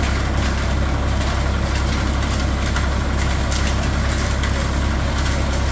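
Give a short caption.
Stationary engine on a concrete-pouring job running steadily at constant speed, a loud even drone with a strong low hum.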